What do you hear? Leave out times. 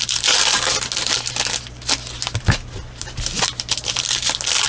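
Football card pack wrappers being torn open and crinkled by hand.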